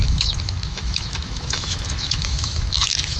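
Loud close-up eating sounds of roasted chicken being chewed and bitten: wet smacking and sharp mouth clicks, several each second, over a steady low rumble.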